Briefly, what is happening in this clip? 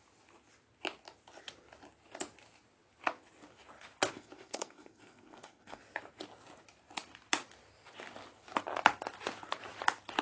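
Crinkling, crackling and tearing of foil lids and paper wrapping as a takeaway meal tray is unwrapped and its compartment lids are peeled off by hand.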